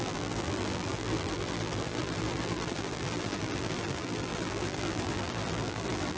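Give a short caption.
Narada Falls, a large mountain waterfall, rushing in a loud steady wash of whitewater over rock.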